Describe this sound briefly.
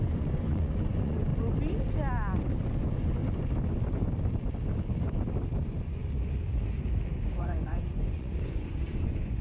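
Wind buffeting a GoPro Hero 7's microphone and tyre noise as a mountain bike rolls along a concrete road.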